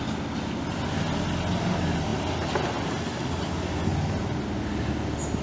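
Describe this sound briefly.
Chevrolet C65 truck's 427 cubic-inch V8 gas engine running steadily.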